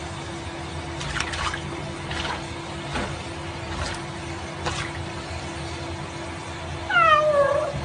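Tap water running steadily into a sink with a cat lying in it, with several short splashes as the cat paws at the water. Near the end the cat gives one meow that falls in pitch.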